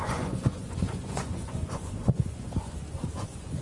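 Chalk tapping and scratching on a blackboard in a quick, irregular run of short knocks, as formulas are written.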